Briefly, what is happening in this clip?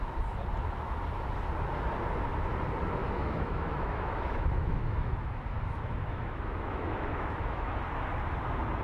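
Boeing 787-9 airliner's jet engines on final approach and landing: steady, continuous jet noise with a held mid-pitched tone over a heavy low rumble.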